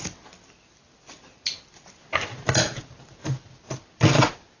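Small plastic slime tubs being handled: a few short, irregular clicks and rustles, starting about two seconds in, the loudest near three seconds.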